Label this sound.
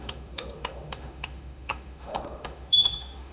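clicks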